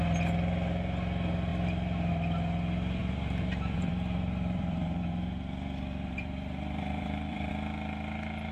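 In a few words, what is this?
truck engine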